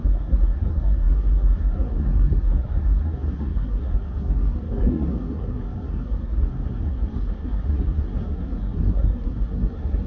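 Low, steady rumble of a freight train's tank cars rolling past at a distance, with a brief higher-pitched sound about halfway through.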